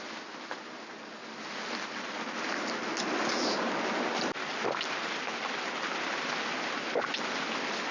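Strong wind and rain rushing against a dome shelter tent, growing louder about two seconds in and then holding steady, with a few sharp clicks.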